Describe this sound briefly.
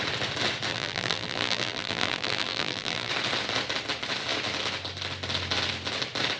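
Firecrackers going off on the street, with many small bangs and pops running together into a dense, continuous crackle.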